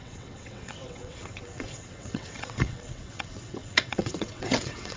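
Dock lines being handled on a moored boat: scattered knocks and light taps, with one sharp click about four seconds in, over a low steady hum.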